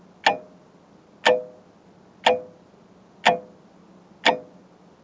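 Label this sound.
ticking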